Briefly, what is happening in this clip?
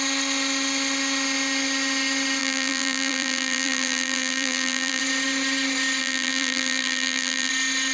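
Dremel 4250 rotary tool running at about 15,000 RPM with a 60° V-bit, milling a thread into aluminium: a steady high-pitched whine that holds unchanged throughout.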